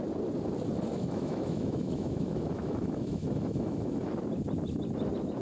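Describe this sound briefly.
Wind blowing across the microphone: a loud, steady rumble with no break.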